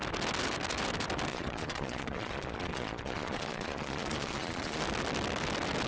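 Wind buffeting the camera's microphone out of a moving car's window, over a steady rumble of road and tyre noise.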